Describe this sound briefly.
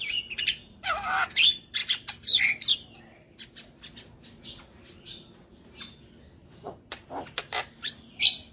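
Javan myna singing nonstop: a fast stream of clicks, chatters, squawks and short whistled notes.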